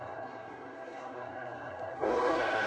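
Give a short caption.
Freight locomotive air horn sounding for a grade crossing, several tones at once.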